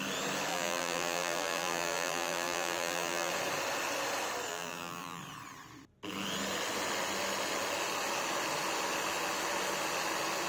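Angle grinder running at high speed, spinning a sewing machine's universal motor coupled to it as a generator: a loud, steady whine. About four and a half seconds in it winds down with falling pitch and stops, then starts again almost at once and runs steadily.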